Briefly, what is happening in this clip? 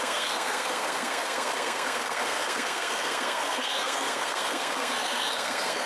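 A shallow river flowing steadily over stones and gravel, an even rush of water.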